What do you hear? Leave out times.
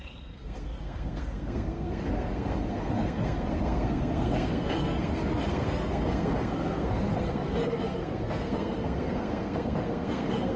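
New York City subway train on the BMT Brighton Line going by, its wheels clacking over rail joints with a faint, intermittent high squeal.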